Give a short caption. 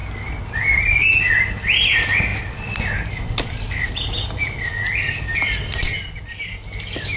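Songbirds singing in garden trees at dusk: repeated short warbled phrases and chirps, on and off throughout.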